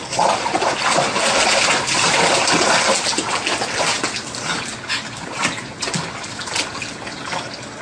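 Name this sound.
water splashing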